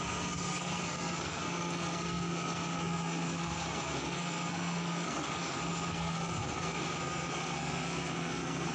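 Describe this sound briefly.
Doosan 140 wheeled excavator's diesel engine running steadily under digging work, with stones scraping and knocking in the bucket.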